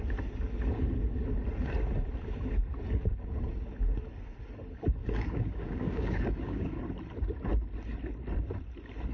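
Choppy sea water rushing and splashing against a sea kayak's hull as it is paddled through broken white water, with the splashes of paddle blades dipping in. A low rumble of wind buffeting the microphone runs underneath.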